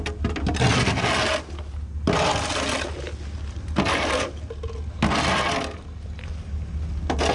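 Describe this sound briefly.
A steel shovel scraping across brick pavers and scooping litter.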